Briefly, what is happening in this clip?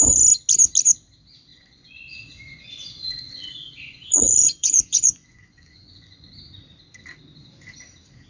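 Blue-crowned hanging parrot (serindit) giving shrill, high-pitched calls.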